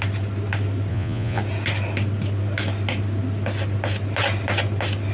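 A utensil clicking and scraping against a plastic mixing bowl of chocolate cake batter: irregular light taps, a dozen or so, most closely bunched about three and a half to four and a half seconds in, over a steady low hum.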